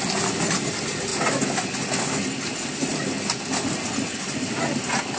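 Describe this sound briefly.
Hand-turned stone mill grinding dried corn: a steady grinding of stone on stone with a dense crackle of kernels being crushed.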